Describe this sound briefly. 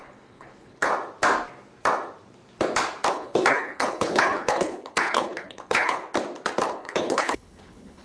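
A small group of people clapping in a slow clap.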